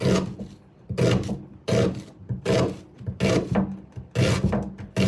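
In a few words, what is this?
knife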